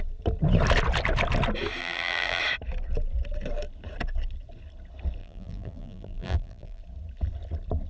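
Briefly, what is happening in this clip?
Underwater: a hand scraper scraping and clicking against a boat hull's grated through-hull intake strainer as it knocks off marine growth, in short irregular strokes.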